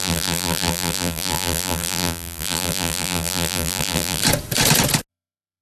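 Typewriter typing, a rapid run of mechanical keystrokes with a short pause about halfway through. It cuts off suddenly a little after four and a half seconds in.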